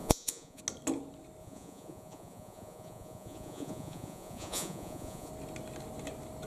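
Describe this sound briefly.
Lego bricks being handled and pressed onto a model on a wooden tabletop: scattered, irregular plastic clicks and taps, over a faint steady hum.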